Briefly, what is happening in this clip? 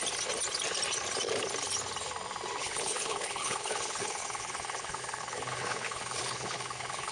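Electric motors and geared drivetrains of radio-controlled scale crawler trucks whining as they climb over rocks, with scattered clicks and knocks of tyres and chassis on stone.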